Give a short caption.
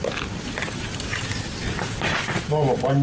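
Low outdoor background with a few scattered short clicks and crackles.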